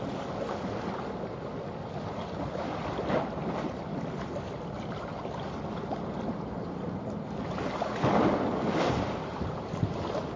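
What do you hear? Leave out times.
Wind buffeting the microphone over the wash of choppy water.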